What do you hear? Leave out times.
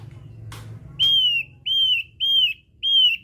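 Javan grey-throated white-eye (opior jawa) singing: fast runs of short, arched whistled notes, two long runs.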